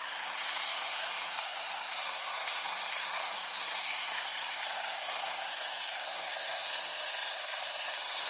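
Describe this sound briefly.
John Deere farm tractor's diesel engine running flat out under load as it pulls a weight-transfer sled.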